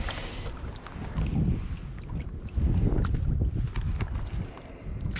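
River water sloshing and swishing close by as a trout is held in a landing net and let go, coming in low surges about a second in and again around two and a half seconds in.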